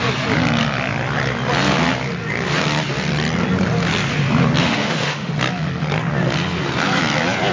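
Several MX1 motocross bikes race past one after another, their engines revving up and down continuously as the riders work the throttle.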